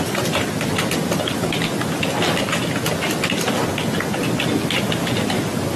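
Steady low courtroom room noise, raised to speech level, with many scattered light clicks and rustles of papers and objects being handled close to the microphones.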